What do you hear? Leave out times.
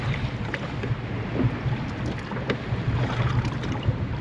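Wind noise and water lapping around a fishing boat over a steady low hum, with scattered small knocks.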